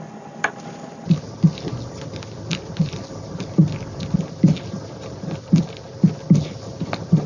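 Silicone spatula stirring and pressing thick chocolate ganache in a glass bowl: a run of soft, wet squelching strokes, about two a second, starting about a second in, sped up to double speed. Before it, a single sharp tick.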